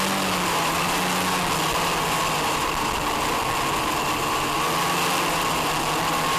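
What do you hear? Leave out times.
Polaris Indy 440 snowmobile's two-stroke twin engine running close and loud as the sled travels, its pitch rising and falling repeatedly as the throttle is worked.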